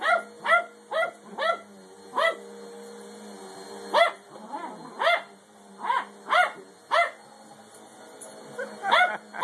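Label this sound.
dog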